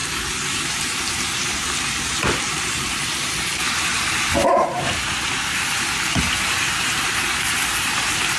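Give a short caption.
Sliced yellow squash and green beans sizzling steadily in a nonstick pan.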